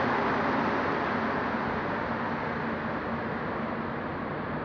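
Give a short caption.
Rubber-tyred Montreal metro train (STM Azur MPM-10) pulling out of the station.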